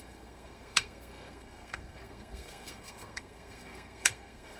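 Sharp clicks and taps from handling the just-removed rotor assembly of a Daiwa BG90 spinning reel, with two louder clicks about half a second in and near the end, and a few fainter ticks between.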